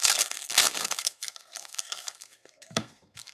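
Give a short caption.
Foil trading-card pack wrappers crinkling and tearing as packs are ripped open by hand, in two long stretches of crackle.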